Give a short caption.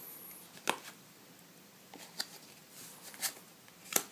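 Playing cards being handled and laid into piles on a carpet.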